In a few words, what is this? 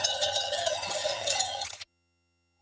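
sheep bells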